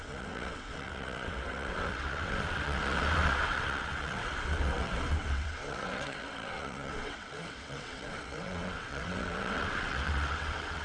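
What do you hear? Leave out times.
Sea-Doo Spark personal watercraft's three-cylinder four-stroke engine running under way.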